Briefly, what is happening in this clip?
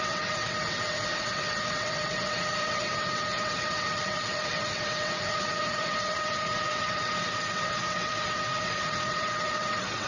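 Pneumatic air scribe running steadily with a buzz and a high hiss of air as its needle chips and smooths the rock matrix around an ammonite.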